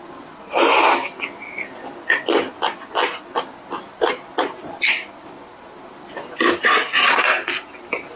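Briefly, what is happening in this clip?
Close-up mouth sounds of eating a soft pastry: a run of wet lip smacks and chewing clicks.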